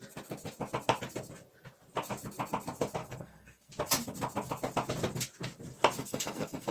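A kitchen knife cutting straight lines through the stacked layers of unbaked baklava in a round metal tray, with rapid scraping strokes. It comes in four bursts, one for each cut, with short pauses between.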